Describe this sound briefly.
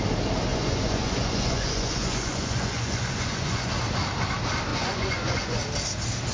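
Steady wind rumbling on the microphone, with distant voices of players shouting on the pitch.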